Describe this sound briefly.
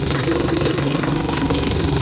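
Fishing boat's engine running steadily at an unchanging speed, with no breaks or changes in pitch.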